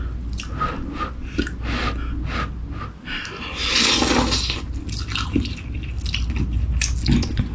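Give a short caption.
A person eating cup ramen noodles with chopsticks close to the microphone: wet chewing and mouth clicks.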